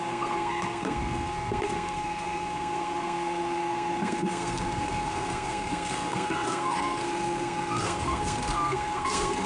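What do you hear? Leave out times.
Pancake batter cooking in butter in a stainless steel pan on a portable induction cooktop.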